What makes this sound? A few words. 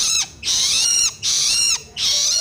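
long-tailed shrike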